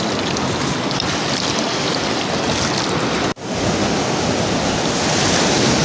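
Surf breaking on the edge of a reef flat, a steady wash of waves. It drops out for an instant about three and a half seconds in, then comes back slightly louder.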